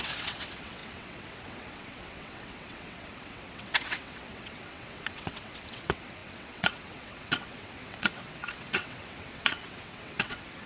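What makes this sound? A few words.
digging tool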